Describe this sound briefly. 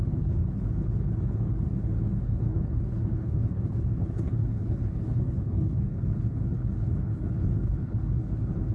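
Steady low rumble of a car driving along a city street, tyre and engine noise heard from inside the moving car.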